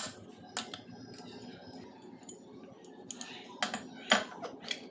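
Brass lamp parts and a small brass bell knocked together and set down on a hard counter: a few sharp clinks near the start, then a quick run of them in the second half.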